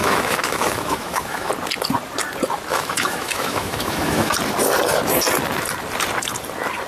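Close-up eating sounds of people eating pakhala rice with drumstick curry and fried greens by hand: chewing and biting with scattered small crunches and clicks, a little busier about four and a half seconds in.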